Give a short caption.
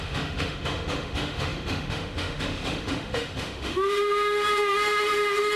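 4-4-0 steam locomotive York #17 working steam.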